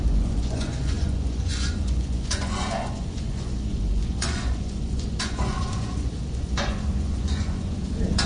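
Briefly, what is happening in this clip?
Metal spatula and fork scraping and clinking on a steel hibachi griddle while an omelette is folded around fried rice, with a steady low sizzle underneath.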